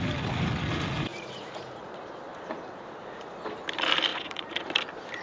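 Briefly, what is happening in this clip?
Onions rubbed on a metal box grater.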